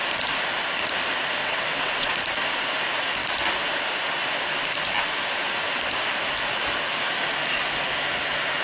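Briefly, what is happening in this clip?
Computer mouse buttons clicking: about a dozen sharp clicks spread unevenly, many in quick pairs, while text is selected, copied and pasted through right-click menus. A steady faint hiss lies underneath.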